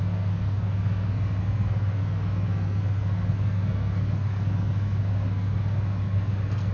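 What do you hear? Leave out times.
A steady low hum, a constant background drone with a couple of faint ticks.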